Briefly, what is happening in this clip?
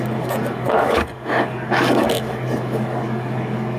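Modified Nerf Hammershot blaster being worked and fired in slam-fire fashion.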